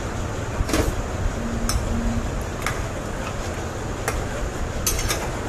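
A metal utensil clinking against a cooking pot about six times at uneven intervals, over a steady low rumble.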